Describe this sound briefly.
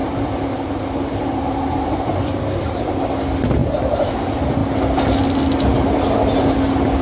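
Interior running noise of a JR E235 series 1000 electric commuter train running steadily: a continuous rumble of wheels on rail under a steady, even-pitched hum, with a few short knocks from the track.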